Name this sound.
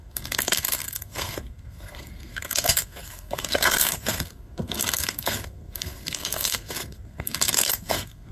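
slime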